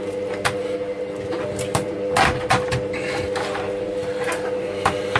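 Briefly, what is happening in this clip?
Scattered sharp knocks of a cleaver and pieces of rabbit meat hitting a plastic chopping board while a rabbit carcass is jointed.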